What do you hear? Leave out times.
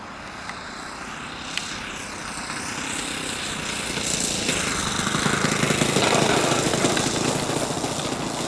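Radio-controlled Ju 87 Stuka scale model's engine and propeller in flight.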